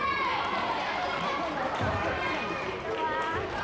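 Voices calling out and chatting in a sports hall between badminton rallies.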